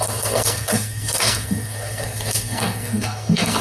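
A few light, scattered clicks and taps from hands handling an opened VCR deck, over a low steady hum.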